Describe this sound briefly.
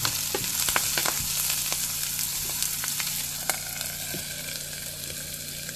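Onion, garlic, curry leaves and mustard seeds sizzling in hot oil in a pan for a tempering, stirred with a utensil that clicks against the pan again and again.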